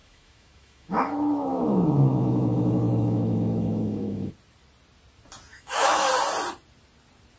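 Domestic cat giving one long, low growling yowl of about three seconds that starts with a short higher cry and drops to a steady low pitch, then a short hiss about five and a half seconds in: the warning sounds of a cat being pestered by another cat's paw.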